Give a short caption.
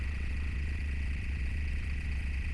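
Small aircraft's motors running steadily, heard close up through the onboard camera.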